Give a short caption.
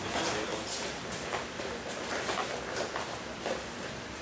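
Scattered knocks and thuds of bare feet and bodies on vinyl-covered foam mats during aikido practice.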